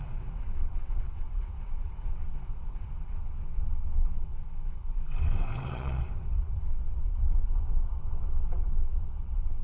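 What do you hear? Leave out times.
2014 Toyota Tundra's 4.6-litre V8 through a stainless straight-pipe exhaust that replaces the stock muffler, running while the truck drives.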